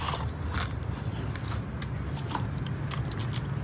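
A few light, scattered clicks and rustles of hands handling a cardboard box of baking soda and a scoop, the sharpest click at the very start, over a low steady background rumble.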